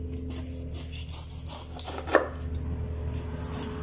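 Large kitchen knife cutting the tough skin off a whole pineapple on a wooden chopping board: a series of short crunching, scraping cuts, the loudest about two and a half seconds in, over a steady low hum.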